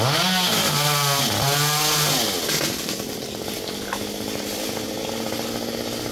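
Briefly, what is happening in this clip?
Stihl chainsaw revving up and down several times, running at a lower steady speed in between.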